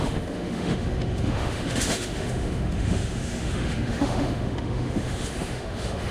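Wind buffeting the microphone in a steady low rumble over open water lapping against a small boat's hull, with a few brief slaps of water about every two seconds.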